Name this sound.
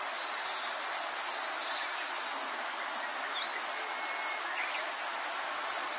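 insects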